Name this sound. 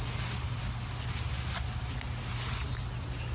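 puppy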